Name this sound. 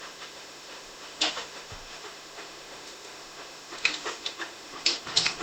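mouse click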